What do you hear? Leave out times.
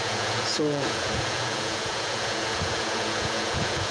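Steady hum and hiss of a running fan.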